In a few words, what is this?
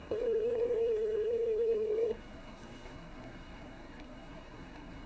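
ringback tone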